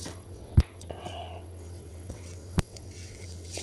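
Steady low hum with two sharp, very short clicks about two seconds apart, one about a second in and one near the end.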